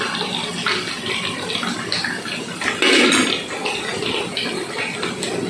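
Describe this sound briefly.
Steel ladle clinking against a steel plate and the frying pan as fried bajji are lifted out of the oil, over the steady sizzle of frying oil.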